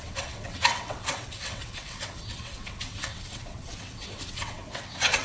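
Scattered light clicks and taps of gloved hands and a small tool working fasteners loose on an ATV's frame under the seat, irregular, with a louder knock about half a second in and another near the end.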